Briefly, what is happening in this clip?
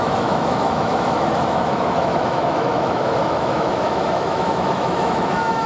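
BR Class 45 'Peak' diesel locomotive's Sulzer 12-cylinder engine running as the locomotive moves past, with a steady high whistle over the engine noise.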